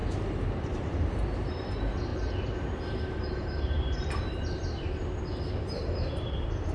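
Railway platform ambience: a steady low rumble, with a scatter of short high bird chirps from about one and a half seconds in and a single sharp click about halfway through.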